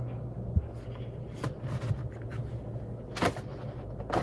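Loose sheets of coloring-book paper being handled and swapped. Soft paper rustling and sliding, with a few short sharp rustles as the sheets flex, over a low steady hum.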